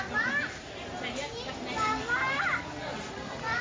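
Busy indoor market hubbub: high-pitched children's voices calling out a few times over a background murmur of chatter.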